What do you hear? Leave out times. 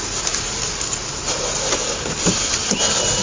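Footsteps and the rustle of clothing and gear against a police body-worn camera's microphone as the wearer moves.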